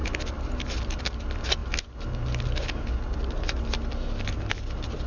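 Shengshou mirror cube, a 3x3 shape mod, turned by hand in quick runs of moves for a superflip: irregular plastic clicks and clacks of the layers, the cube well lubricated. The turning pauses briefly about one and a half seconds in and again near the end.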